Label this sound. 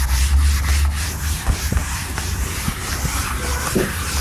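chalkboard eraser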